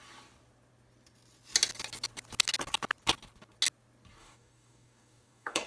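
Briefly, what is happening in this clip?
Kitchen knife cutting a green bell pepper and onion on a glass cutting board: the blade strikes the glass in sharp clicks and taps. The clicks come in three bunches.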